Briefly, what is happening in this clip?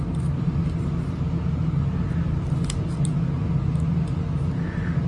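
Scattered light clicks and taps of a diamond-painting pen picking up resin drills and pressing them onto a coaster canvas, over a steady low hum.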